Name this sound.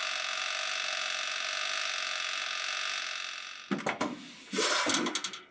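toaster oven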